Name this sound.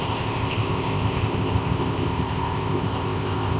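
diesel locomotive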